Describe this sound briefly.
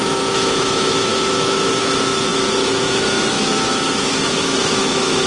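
Hydraulic power unit of a Strippit LVD CNC press brake running steadily at idle, the ram not moving: an even whine of a few held tones over a constant hiss.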